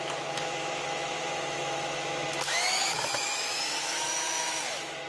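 Cordless electric screwdriver with a 2.5 mm hex bit running steadily as it backs out hex screws from a plastic RC truck chassis. About two and a half seconds in, a higher whine sweeps up and holds for a couple of seconds, then drops away near the end.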